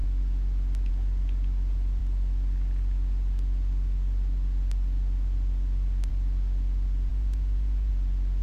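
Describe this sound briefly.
A steady low hum.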